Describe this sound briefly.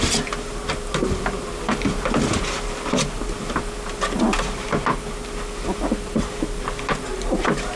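Litter of 17-day-old Dutch Shepherd / German Shepherd puppies making many short, irregular squeaks and whimpers as they squirm, over a faint steady hum.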